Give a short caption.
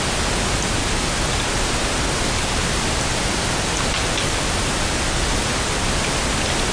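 Steady hiss of microphone recording noise, with a few faint mouse clicks.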